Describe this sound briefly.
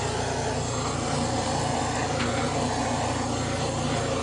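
Handheld kitchen blowtorch flame searing grilled eel fillets.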